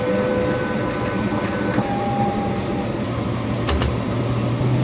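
Automatic conveyor pancake machine running: a steady mechanical hum with a few whining tones that come and go, and a single click about four seconds in.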